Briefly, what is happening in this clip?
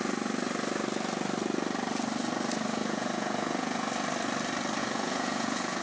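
Tractor-driven chaff cutter running steadily, its blades chopping dry straw and blowing the chaff out of the spout, over the tractor engine.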